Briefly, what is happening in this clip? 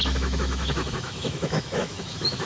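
Soundtrack fading out.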